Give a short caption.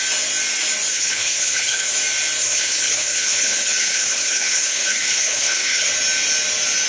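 Steady machine noise.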